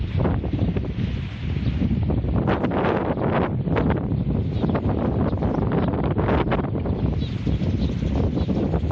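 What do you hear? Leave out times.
Wind buffeting a phone's microphone: a steady, loud low rumble, with scattered short clicks throughout.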